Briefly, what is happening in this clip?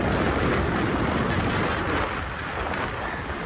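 Steady wind rush buffeting the microphone of a phone held up on a moving motor scooter, with road and engine noise from the ride underneath.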